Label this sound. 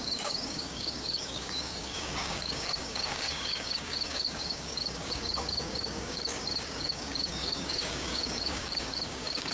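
insect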